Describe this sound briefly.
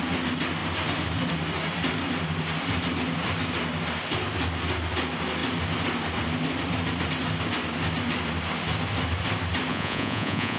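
A large ensemble of frame drums played together in a fast, continuous roll, making a steady, dense rumble with no separate beats standing out.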